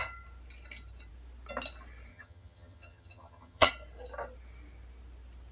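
Porcelain plates clinking against each other as they are handled: a few separate clinks, each with a brief ring. The sharpest comes about three and a half seconds in.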